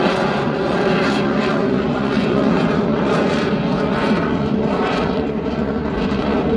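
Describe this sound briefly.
Loud, steady jet noise from a US Air Force F-22 Raptor's twin turbofan engines as the fighter flies overhead.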